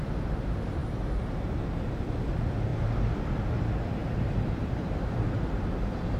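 City street traffic: a steady low rumble of vehicles with no distinct pass-by or horn standing out.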